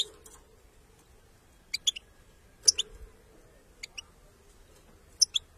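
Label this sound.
goldfinch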